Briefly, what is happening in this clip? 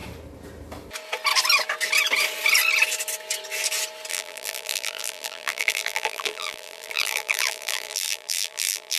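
Quick, repeated scraping and squeaking strokes of a trowel working cement-based tile adhesive (Bondex).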